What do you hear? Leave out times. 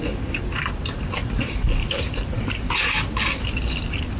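A person chewing and biting into a takeout meal of fried rice and lo mein close to the microphone, with scattered small clicks and crunches.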